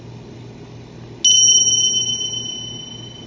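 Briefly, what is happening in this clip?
A faint short tinkle.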